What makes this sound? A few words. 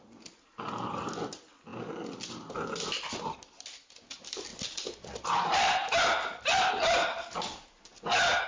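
dog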